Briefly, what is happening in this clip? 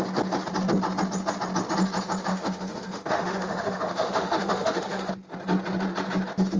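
Backsaw cutting through plywood with quick back-and-forth strokes.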